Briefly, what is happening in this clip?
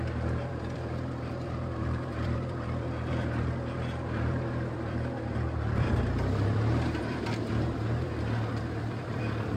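Kubota M6240 tractor's four-cylinder diesel engine running steadily under load while pulling a disc plough through dry soil.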